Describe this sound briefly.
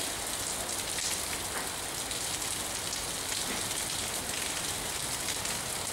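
Steady rain falling.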